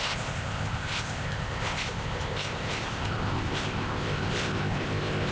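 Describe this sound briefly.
Diesel engine of a loaded Thaco Forland truck running steadily as it crawls along a forest dirt track.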